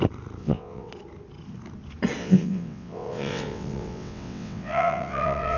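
Long-haired cat purring in a low steady rumble, with a few sharp knocks of handling in the first few seconds. From about halfway, and louder near the end, a drawn-out whining cry joins it.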